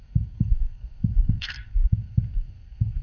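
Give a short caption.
Muffled footfalls of someone walking a rocky trail, carried through a body-mounted action camera.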